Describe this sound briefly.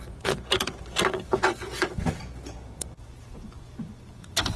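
Plastic trim clips and the inner trim panel of a Toyota Sienna's sliding door being pried and worked loose.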